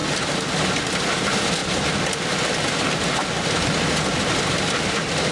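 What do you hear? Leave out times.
Heavy wind-driven rain pelting a vehicle, heard from inside the cabin: a dense, steady rush with many sharp ticks of drops striking the windshield and body.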